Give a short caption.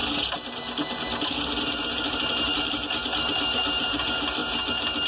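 GARCAD 3D printer printing at 400 mm/s with 16 m/s² acceleration: its motors and print head make a steady, fast-rattling machine buzz with shifting tones as the head darts back and forth.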